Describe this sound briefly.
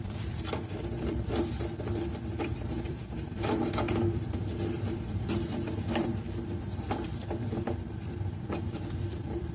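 Scattered clicks and knocks of plastic sink drain parts being handled and fitted together.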